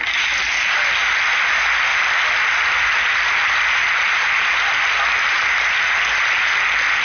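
Audience applauding, breaking out suddenly and then keeping up steadily.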